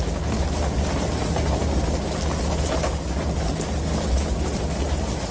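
Fishing boat's engine running with a steady low drone under the rush and splash of water along the hull, with a few scattered knocks.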